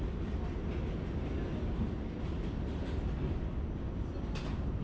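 New York City subway car running along an elevated track, heard from inside the car as a steady low rumble. A brief sharp click comes about four and a half seconds in.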